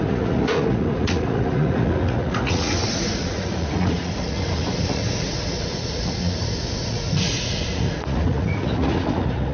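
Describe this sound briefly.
Metro-North M7 electric railcar in motion, heard from inside its restroom: a steady low rumble with hiss, broken by a few sharp clicks and knocks.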